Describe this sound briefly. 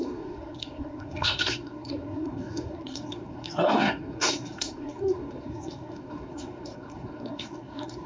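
Close-up eating sounds: wet chewing, lip smacks and small clicks as two people eat rice and curry with their fingers.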